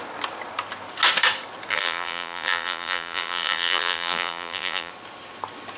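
Clicks and knocks of the plastic CD-mechanism carrier and chassis of a twin CD player as they are handled and worked free, with a few louder knocks around one and a half seconds in.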